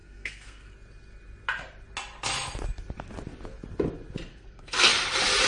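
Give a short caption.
A few light clicks and knocks.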